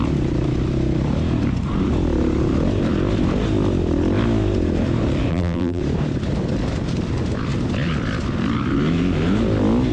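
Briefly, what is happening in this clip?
GasGas MC 450F dirt bike's single-cylinder four-stroke engine revving hard, its pitch rising and falling again and again as the rider works the throttle and gears at race pace.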